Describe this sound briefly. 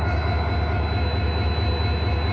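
Diesel locomotive engine idling steadily with a deep, even hum and constant overtones.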